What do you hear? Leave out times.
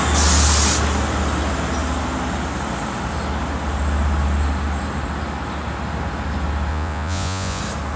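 Diesel-hauled Long Island Rail Road train's locomotive engine running with a heavy low rumble that slowly fades.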